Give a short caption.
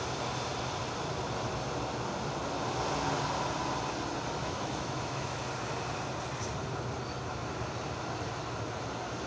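Corded electric hair clipper buzzing steadily as it cuts a man's hair, a constant low hum over a background of steady traffic noise.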